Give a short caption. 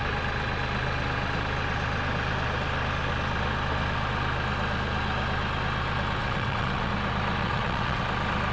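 Tractor engine idling steadily.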